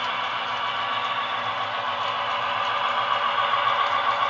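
Model freight train behind a B&O SD-9 model diesel running on the layout's track: a steady rolling rumble and rattle of wheels and motor, growing a little louder past the middle as it comes nearer.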